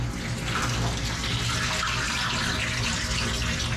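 Running water splashing into a live-seafood tank, louder from about a second in, over a steady low hum.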